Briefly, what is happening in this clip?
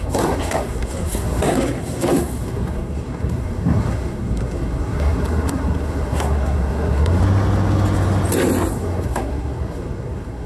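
Plastic strapping being handled and pulled around a wooden cable reel, with repeated sharp clicks and knocks.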